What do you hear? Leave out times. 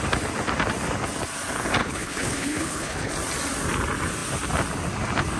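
Motorboat engine running with the boat under way at speed, its steady tones over a low rumble.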